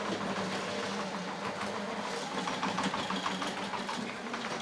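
Petrol engine of a tracked remote-control lawn mower running steadily as the mower drives up under radio control.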